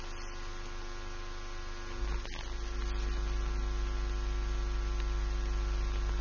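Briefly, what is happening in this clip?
Steady electrical mains hum.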